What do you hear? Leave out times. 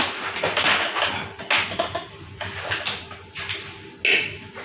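Irregular clicks, taps and rustles of insulated electrical wire being handled and laid across a wooden wiring board.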